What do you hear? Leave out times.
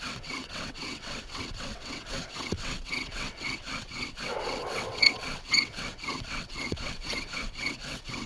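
Bow drill worked fast and hard.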